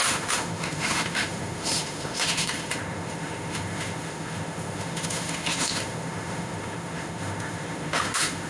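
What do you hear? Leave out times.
Thin printed card being folded and creased by hand against a scoring board: scattered soft rustles and taps.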